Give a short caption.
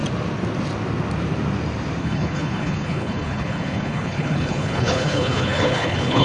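Steady outdoor background noise of distant road traffic.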